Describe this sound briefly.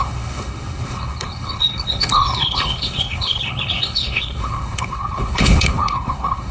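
Birds chirping on and off in the background over quiet hand-tool work.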